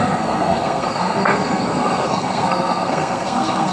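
A bird calling: a quick run of short, high chirps, each sliding downward in pitch, over a steady hiss of forest background, with a single click about one and a half seconds in.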